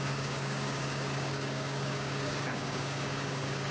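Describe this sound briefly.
Fishing trawler's diesel engine running with a steady low drone over a haze of wind and water noise.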